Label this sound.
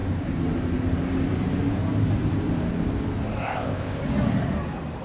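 vehicle engine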